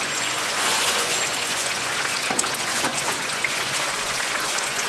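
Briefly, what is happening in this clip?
Chicken pieces deep-frying in a large tray fryer of hot oil: a steady, dense sizzle and crackle, with a few short clicks.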